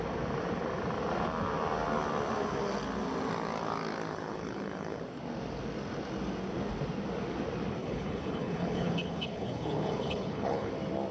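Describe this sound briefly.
Steady wind and road noise on a bike-mounted Shimano CM1000 action camera riding along a city avenue, with motor vehicles passing and their engines rising and falling in pitch a few times.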